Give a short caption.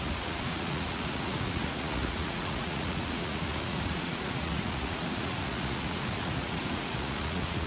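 Water cascading down the terraced concrete steps of a large stepped fountain into a sunken pool, a steady rushing hiss of falling water.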